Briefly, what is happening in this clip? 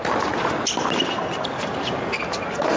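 Tennis ball struck by rackets and bouncing on a hard court during a short rally.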